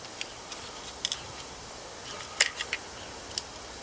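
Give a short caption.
Scattered light clicks and taps of a small screw and a Phillips screwdriver being handled, at irregular intervals over a steady background hiss.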